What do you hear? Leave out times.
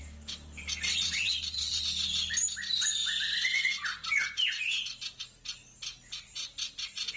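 Female common iora calling nonstop: a fast, harsh, rasping chatter, broken every so often by quick runs of rising whistled notes.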